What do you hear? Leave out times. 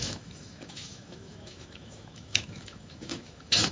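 A person biting and chewing watermelon: faint, irregular short crunches.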